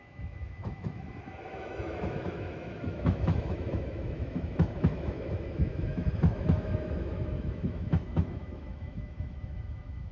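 Electric multiple-unit passenger train running over a level crossing. The rumble builds as it arrives, then comes four pairs of sharp clacks as its wheelsets cross the rail joints of the crossing, and it fades as the train clears.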